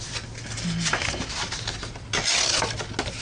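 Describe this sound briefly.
Scattered light clicks and a knock of craft supplies being handled.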